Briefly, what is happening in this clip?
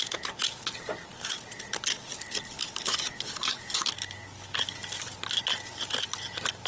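Dry twigs and dead grass crackling and snapping as they are handled and pushed aside by hand: a string of sharp, irregular clicks.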